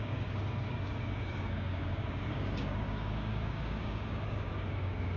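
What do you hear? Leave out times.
Ride in an open-sided airport ramp cart: the steady running noise of the vehicle and air rushing past.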